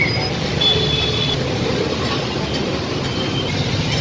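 Hot oil sizzling steadily in a deep fryer as a spiral potato and fries cook, over a steady low background rumble, with a faint high beep about a second in.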